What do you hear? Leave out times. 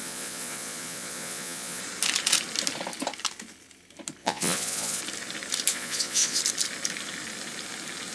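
Kitchen work at the counter: a tap runs briefly, among sharp clinks and clatters of dishes and utensils.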